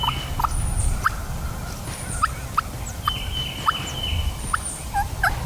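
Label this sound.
turkey call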